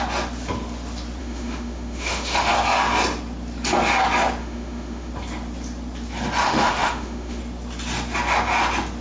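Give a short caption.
Kitchen knife sawing through pieces of raw wild boar meat on a wooden cutting board, in about five short bouts of scraping strokes.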